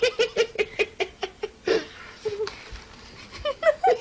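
A person laughing hard in quick repeated bursts. The laughter eases off in the middle and picks up again, higher, near the end.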